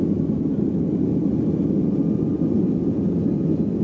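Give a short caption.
Boeing 737 jet engines at takeoff thrust heard from inside the cabin during the takeoff roll and liftoff.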